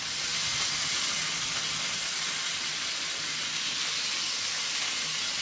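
Oil and garlic sizzling in a hot frying pan: a steady hiss with no breaks.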